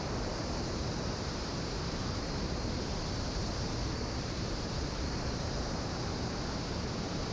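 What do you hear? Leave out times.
Steady rush of wind over a microphone mounted on the wing strut of a 1946 Piper J-3 Cub during a low approach and landing. The airflow noise drowns out everything else and holds level throughout.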